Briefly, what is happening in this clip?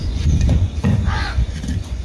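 Bricks knocked and set against a concrete duck house at its small doorway.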